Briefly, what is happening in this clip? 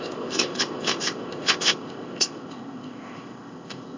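Late-1980s View Fan V48R ceiling fan running with a steady whirring hum.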